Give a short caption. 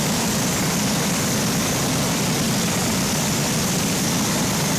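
Engines of a pack of racing go-karts running together, a loud, steady drone heard inside a steel-walled indoor arena.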